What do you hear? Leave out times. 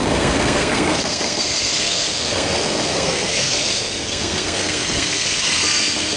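Freight cars rolling past close by, their steel wheels rumbling steadily on the rails.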